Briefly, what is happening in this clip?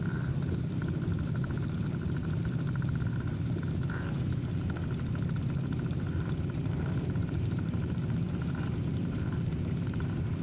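A column of motorcycles idling and rolling slowly together, a steady low engine drone with a thin steady whine above it.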